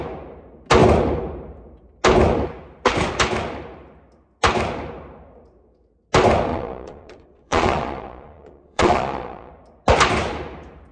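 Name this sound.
pistol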